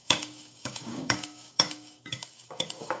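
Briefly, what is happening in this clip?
Kitchen scissors cutting soaked bean-thread noodles in a glass bowl.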